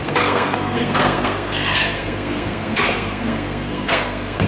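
Small knife scraping around the rim of an upturned porcelain plate as it cuts puff pastry on a stainless-steel counter, with several sharp clinks and knocks; the loudest come near the end as the plate is lifted away.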